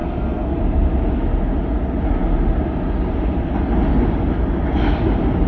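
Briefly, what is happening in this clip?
Warsaw Metro train arriving at an underground station.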